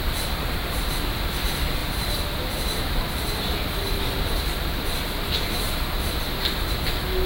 Makung Airport, Penghu County - In the airport lobby
In the airport lobby
Husi Township, Magong Airport (MZG), 23 October 2014, ~19:00